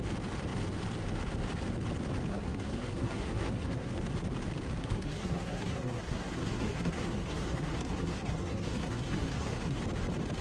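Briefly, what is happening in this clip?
Steady rushing wind and road noise of a car driving at speed.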